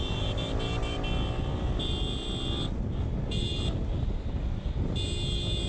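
Motorcycle engine running while riding, with heavy wind rush on the microphone. The engine note rises in the first second, and a high-pitched whine cuts in and out several times.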